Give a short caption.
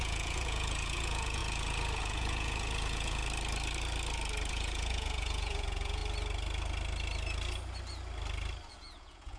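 Massey Ferguson 9000 tractor's non-turbo diesel engine working under load as it pulls a plough through hard soil, growing steadily louder as it comes closer.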